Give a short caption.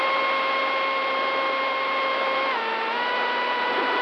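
DYS Fire 2206 2300KV brushless motor and propeller of a flying wing in flight, a steady whine heard through the onboard camera over a rush of air noise.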